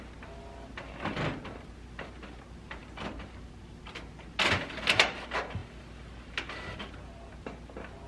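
Canon inkjet printer pulling a sheet in from its rear feed tray to print: a run of short mechanical whirs and clicks, loudest about five seconds in.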